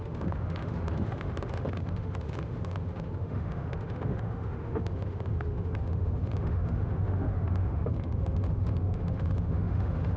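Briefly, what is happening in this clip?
Car driving through city streets.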